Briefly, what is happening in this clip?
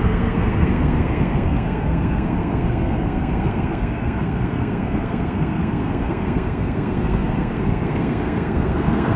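Atlantic surf breaking and washing up a sandy beach at spring-tide high water, a steady rushing roar, with wind buffeting the microphone and a few brief thumps.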